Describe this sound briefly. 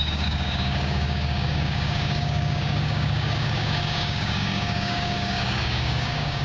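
Diesel-electric freight locomotive engine running with a steady low rumble and a faint steady whine as the train moves slowly away.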